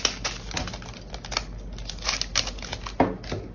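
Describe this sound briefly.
Small plastic bags of diamond-painting drills crinkling and being handled, with irregular small clicks and crackles.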